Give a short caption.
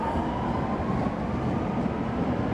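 Barcelona Metro electric trains in underground stations. A train runs past with wheels rumbling on the rails and a rising motor whine.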